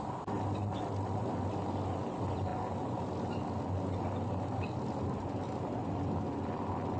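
Steady rolling and rattling noise of a fat-tire mountain bike being ridden along a paved path, with scattered faint clicks.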